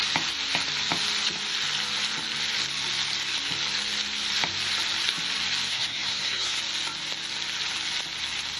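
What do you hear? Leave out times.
Chopped tomato, onions and curry leaves sizzling in hot oil in a frying pan while being stirred with a wooden spatula: a steady sizzle with scattered small clicks.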